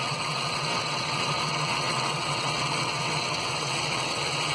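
1991 Jeep Wrangler YJ's 4.0-litre straight-six engine idling steadily, a constant low hum under an even hiss. It is a smooth, steady idle that holds just under 20 inches of manifold vacuum, which the owner reads as normal engine operation.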